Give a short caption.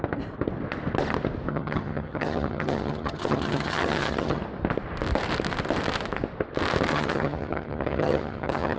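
Fireworks going off continuously: many overlapping bangs and crackles from aerial shells and firecrackers, with no pause.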